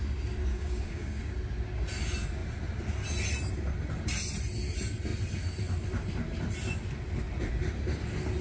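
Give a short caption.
Loaded coal hopper cars of a CSX freight train rolling past at close range, a steady heavy rumble of steel wheels on rail.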